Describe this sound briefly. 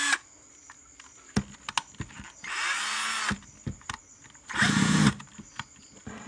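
Black & Decker cordless drill motor run in a series of short trigger bursts, each spinning up and stopping.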